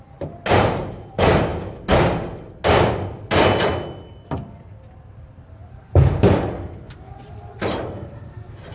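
Steel canopy frame of a mini truck's cargo bed being knocked and worked loose: sharp metal bangs with a short ring, five about three-quarters of a second apart, then a louder bang with a dull thud and two more spread out.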